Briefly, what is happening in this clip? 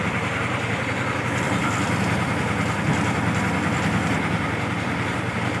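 An engine hums steadily throughout.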